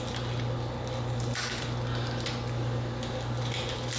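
Shell of a grilled giant shrimp being pulled apart by hand, with a few short crisp cracks, one about one and a half seconds in and another near the end, over a steady low hum.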